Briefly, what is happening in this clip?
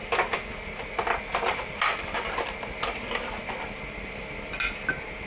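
A metal fork tapping, clicking and scraping against a foil roasting tray and china plates while lamb chops are lifted out and served. The taps come irregularly.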